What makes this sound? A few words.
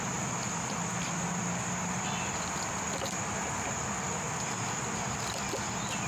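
insect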